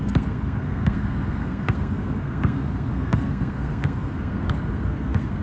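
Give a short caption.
Basketball bouncing on a hard outdoor court.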